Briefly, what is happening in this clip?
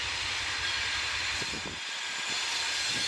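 A TEM2 diesel shunting locomotive's six-cylinder diesel engine running as it approaches, with a few knocks from the wheels on the track.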